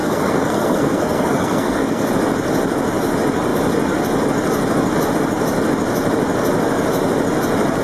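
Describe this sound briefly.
Large old multi-cylinder marine diesel engine with open rocker gear running steadily.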